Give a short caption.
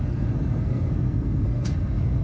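Cabin noise of a Boeing 737-800 airliner in flight on approach: a steady low rumble of engine and airflow.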